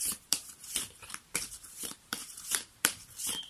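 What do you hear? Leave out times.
A deck of divination cards being shuffled by hand: irregular soft slaps and rustles as the cards are cut and pass over one another.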